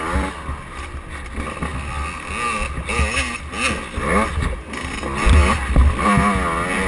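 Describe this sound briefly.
85cc two-stroke KTM dirt bike engine revving up and down as it rides a tight woods trail, pitch rising and falling with each throttle change and wind on the microphone.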